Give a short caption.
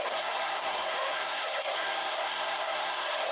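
Metal lathe running steadily with a hum, while a hand file rasps against the spinning steel rifle barrel to shape a wedding band. The rasping comes in uneven strokes.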